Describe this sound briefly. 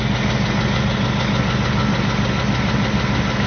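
2018 Ford Mustang GT's 5.0-litre Coyote V8 idling a few minutes after a cold start, with a rapid light ticking over the steady drone. This is the 'typewriter tick', which the owner is not sure what to make of.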